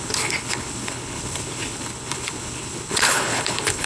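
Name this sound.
handling noise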